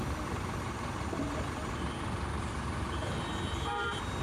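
Diesel engine of a hydra mobile crane running steadily under load while the cranes hold and lower a heavy wheeled excavator. A brief high-pitched tone sounds about four seconds in, the loudest moment.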